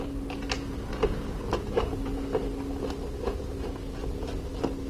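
Small irregular clicks of a screwdriver turning out the mounting screws of a garage door opener's logic board, over a faint steady low hum.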